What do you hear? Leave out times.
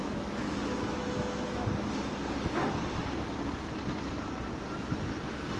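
Heavy diesel earthmoving machinery running steadily with a constant low engine hum.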